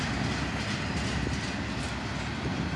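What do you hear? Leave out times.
Double-stack intermodal well cars of a freight train rolling past: a steady rumble of steel wheels on rail.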